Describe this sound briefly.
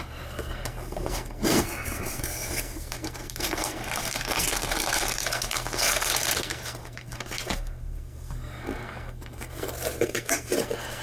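Baseball card pack wrappers being torn open and crinkled, in several spells of rustling.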